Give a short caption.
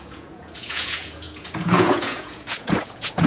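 Floodwater being bailed out by hand and thrown across a tiled floor: two big splashing pours.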